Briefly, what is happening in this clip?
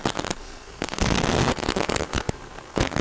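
Hiss and crackling static from an analog FPV video receiver, cutting in and out and surging as the video signal strengthens and breaks up.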